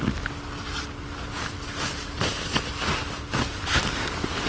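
Sleeping bag and nylon tent fabric rustling as hands spread and arrange the bag inside a small tent, a string of short irregular rustles and soft crinkles.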